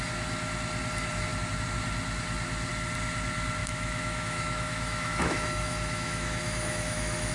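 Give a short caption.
Boom truck's engine running steadily under load while its knuckle-boom crane holds and swings a bundle of wood I-joists, with a steady whine above the low rumble.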